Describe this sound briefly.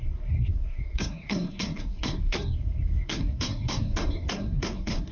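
Hammer tapping on the metal frame of a chainsaw mill.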